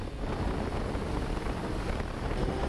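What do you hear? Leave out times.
Kawasaki Z900 inline-four engine pulling under acceleration.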